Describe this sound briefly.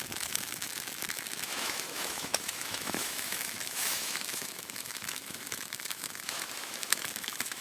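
Small fire of split dry kindling crackling as it catches, with many small snaps over a soft hiss.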